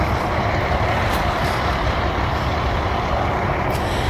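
Steady drone of distant highway traffic, mostly heavy trucks, with no separate events standing out.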